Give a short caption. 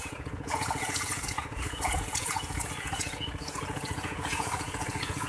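Hands splashing and sloshing in shallow muddy water and pulling through wet water weeds, as small irregular splashes and rustles.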